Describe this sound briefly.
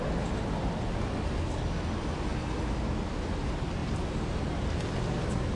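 City street traffic: a steady low rumble of passing vehicles at a busy intersection.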